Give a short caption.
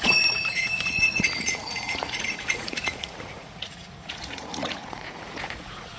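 River water running with a steady low rush.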